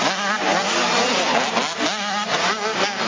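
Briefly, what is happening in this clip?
Several 85 cc two-stroke motocross bikes racing, their engines revving up and down in pitch, one over another.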